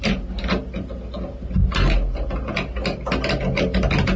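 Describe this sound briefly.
Rapid, irregular clicking and ratcheting of small parts being turned and handled by hand at a Moen single-handle shower valve cartridge.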